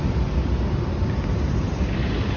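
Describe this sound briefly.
Steady low rumble of ambient background noise with no distinct events.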